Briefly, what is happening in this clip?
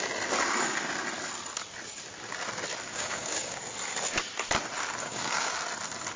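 Skateboard wheels rolling on asphalt.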